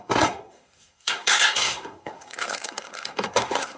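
A metal tin being opened: a loud clank from the lid, then scraping and rattling of metal parts inside, with small clicks and some plastic crinkling toward the end.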